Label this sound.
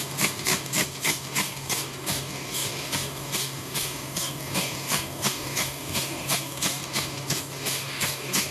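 spray bottle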